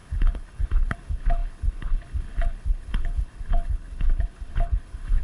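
A hiker's footsteps on a gravel road, a steady walking rhythm of about two steps a second, each step a crunch with a low thud.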